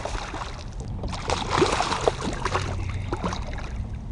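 Water splashing in short irregular bursts beside a kayak as a hooked northern pike thrashes near the surface, over a steady low rumble.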